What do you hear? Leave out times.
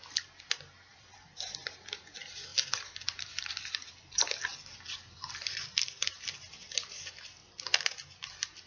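Reese's peanut butter cup wrappers, the outer plastic and the paper cup, crinkling and tearing as they are peeled off by hand, in irregular crackly bursts.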